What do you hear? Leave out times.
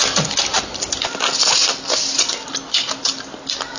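Close eating sounds of crayfish being eaten by hand: many quick, sharp clicks and crackles of shells being cracked and pulled apart, with slurping and sucking at the meat.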